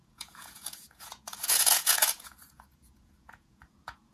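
The velcro-faced halves of a plastic toy cabbage scraping and pressing together: a rasping scratch that is loudest around the middle, then a few light plastic clicks near the end.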